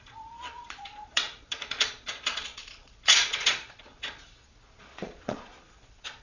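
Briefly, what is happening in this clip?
Steel rods, rod ends and nuts clinking and tapping as they are handled and fitted on a welded steel table frame, in scattered sharp metallic clicks.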